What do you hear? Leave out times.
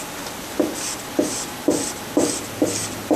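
Dry-erase marker drawing short lines on a whiteboard.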